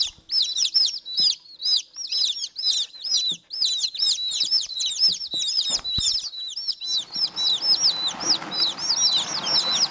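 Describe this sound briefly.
A brood of day-old chicks peeping without pause, many short high chirps overlapping.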